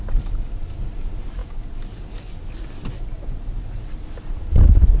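Car rolling slowly, heard from inside the cabin as a steady low rumble. A loud low thump comes near the end.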